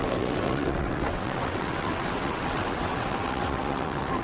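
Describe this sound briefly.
Diesel tractor engines running as a line of tractors drives up the road, mixed with passing car traffic.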